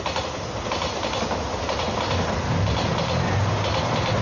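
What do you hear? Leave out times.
JR Shikoku 2700-series diesel railcar train approaching and passing close by, growing steadily louder: wheels clicking over the rail joints.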